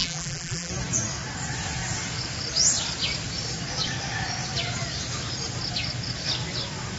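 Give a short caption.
Morning birdsong: many short, high chirps and whistled calls from several birds, some in quick runs of repeated notes, over a steady high-pitched tone.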